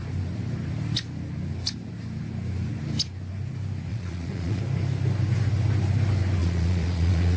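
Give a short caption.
A steady low mechanical hum, like a running engine, with about a dozen sharp short clicks scattered irregularly through it.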